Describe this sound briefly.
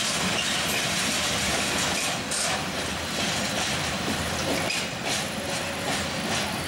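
Freight train of open wagons and log-laden stake wagons rolling past.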